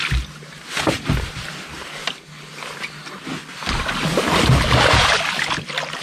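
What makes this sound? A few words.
fish splashing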